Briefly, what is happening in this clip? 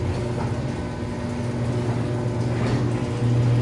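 Overhead Door model 100A garage door opener running as it raises the door: a steady motor hum with a few faint clicks from the drive.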